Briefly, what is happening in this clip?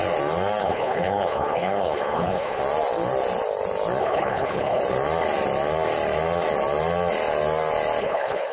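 Chainsaw cutting into the trunk of a large tree, the engine running hard under load with its pitch rising and falling over and over.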